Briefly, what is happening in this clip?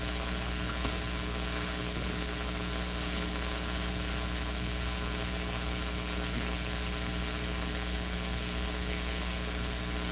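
Steady electrical mains hum and buzz with a little static, broken by a few faint knocks.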